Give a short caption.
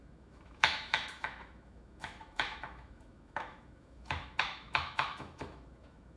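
Kitchen knife chopping apple into small bits on a plastic cutting board.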